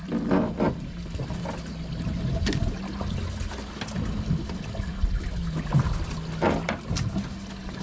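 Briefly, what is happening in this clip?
Steady boat noise on open water: a low engine hum with wind rumbling on the microphone, broken by a few short knocks and handling noises.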